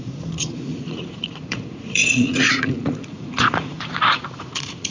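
Cutlery clinking and scraping against a dish while eating a bowl of fruit, with several sharp clinks in the second half.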